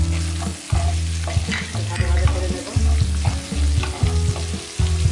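Cubed onions sizzling in hot oil in a kadai, stirred and scraped with a wooden spatula, with a low, choppy hum underneath.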